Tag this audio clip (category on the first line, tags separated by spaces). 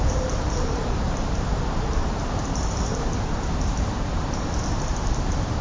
Soundscapes > Nature
Dendrophone natural-soundscape soundscape alice-holt-forest phenological-recording sound-installation artistic-intervention weather-data field-recording data-to-sound nature raspberry-pi modified-soundscape